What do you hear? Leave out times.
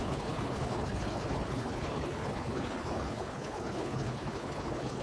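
Automatic gantry car wash working over a kei van, heard from inside the cabin: a loud, steady rush of spraying water and scrubbing over the body, with the machine's motors humming underneath.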